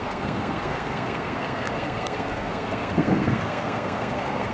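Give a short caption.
A 1948 Chevrolet pickup's straight-six engine idling steadily.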